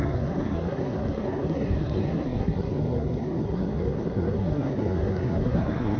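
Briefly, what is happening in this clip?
Sea surf breaking on the beach, with wind rushing over the microphone.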